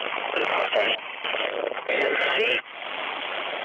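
A radio receiver sweeping rapidly across stations: static hiss chopped with brief fragments of broadcast voices, changing abruptly every fraction of a second. About three seconds in it settles to a quieter, steadier hiss.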